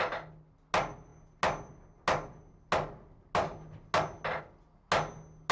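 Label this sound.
hammer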